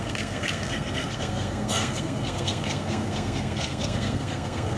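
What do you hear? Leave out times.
Mother cat panting in fast, even breaths during labour, between deliveries of her kittens.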